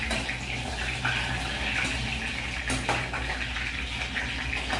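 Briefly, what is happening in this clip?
Pastéis deep-frying in hot oil in a small pot: a steady sizzle, with a few light clinks of a metal spoon against the pot as they are turned.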